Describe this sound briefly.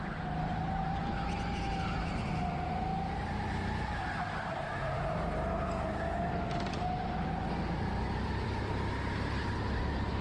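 Rental go-kart lapping hard, heard from on board: a steady whine over a low rumble. The whine rises in pitch as the kart speeds up on the straights and drops as it slows for the corners.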